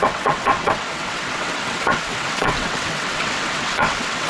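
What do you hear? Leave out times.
Grated cassava being rubbed by hand through a woven basket sieve: a steady rustling hiss.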